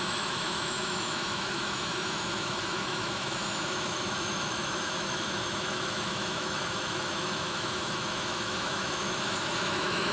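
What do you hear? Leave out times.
Small model jet turbines of a radio-controlled MD-11 airliner model running on the ground.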